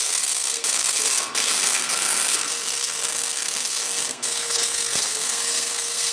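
Wire-feed (MIG) welder arc crackling steadily as steel flat bar is welded onto a steel smoker door, broken by a few short breaks where the arc stops and restarts.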